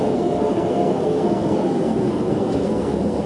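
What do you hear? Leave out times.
Engines of several commercial fishing boats running hard close together: a steady low drone, with engine tones that shift in pitch as the boats speed up and turn.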